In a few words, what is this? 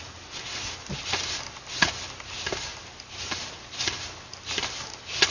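trading cards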